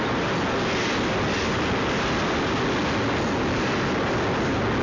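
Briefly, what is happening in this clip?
Double-stack container freight train's cars rolling past close by: a steady, loud rumble of steel wheels on rail.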